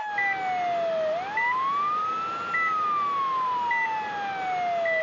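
Ambulance siren wailing: a tone that climbs quickly and falls slowly, twice over, with a short high beep about every second. Near the end it cuts to another siren starting to rise over a low rumble.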